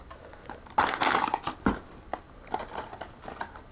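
Blind-box packaging being handled and crinkled by hand: a burst of crinkling about half a second in, a sharp tap just after, then lighter rustles.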